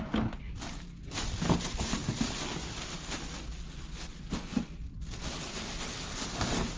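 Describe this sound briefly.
Zipper of an insulated delivery bag being pulled open, with handling and plastic grocery bags rustling as items are lifted out and set down.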